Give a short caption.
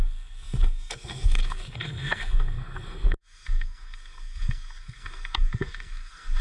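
Tall grass rustling and brushing against a body-worn camera as the wearer moves through it.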